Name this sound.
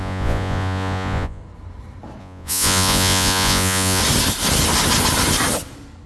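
hiss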